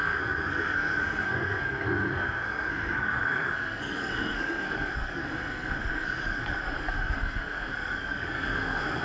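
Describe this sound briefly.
Road traffic heard from a moving bicycle.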